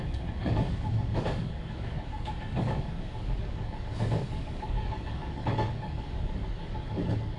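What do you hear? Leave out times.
Diesel railcar running along the line.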